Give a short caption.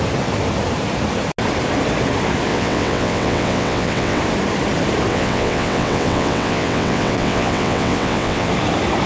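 Water rushing over the boulders of a rocky mountain stream: a steady hiss with no distinct events.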